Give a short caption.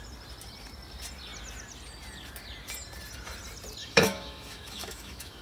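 Flexible aluminium stove-pipe elbow being twisted and pushed onto the flue collar of a small rusty steel wood stove.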